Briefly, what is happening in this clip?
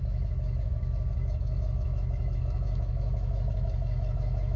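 Square-body Chevy K30 wrecker's engine idling steadily.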